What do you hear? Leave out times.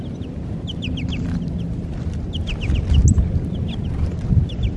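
Small songbirds chirping and twittering in short, high, falling calls, with a feeding flock of American goldfinches and a northern cardinal the likely callers.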